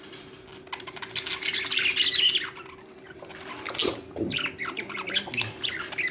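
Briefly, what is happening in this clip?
Flock of budgerigars chattering, with many short squawks and chirps overlapping.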